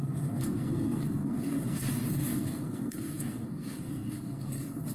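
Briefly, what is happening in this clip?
Hand pruners snipping through English ivy vines low on a tree trunk: a few separate sharp clicks over a steady low rumble.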